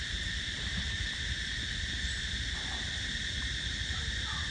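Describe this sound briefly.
Steady insect drone in the forest, a continuous high buzz on two even pitches.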